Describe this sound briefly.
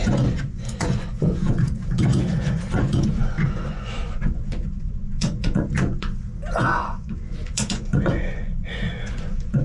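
Scattered knocks, clicks and handling noises as a bar clamp is worked into place behind a Moen shower valve inside the wall opening, to back the loose valve.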